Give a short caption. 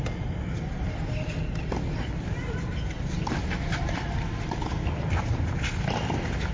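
Tennis ball struck back and forth by rackets in a rally on a clay court.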